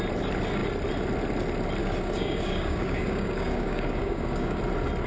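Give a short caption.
Touring motorcycle riding at a steady cruising speed: its engine running with dense wind noise over a camera mounted on the bike. The sound holds steady throughout.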